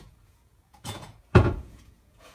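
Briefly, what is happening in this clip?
Kitchen handling sounds: a light knock.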